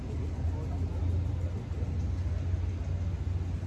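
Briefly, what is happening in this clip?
A steady low rumble fills the large hall, with faint voices from a group of people underneath.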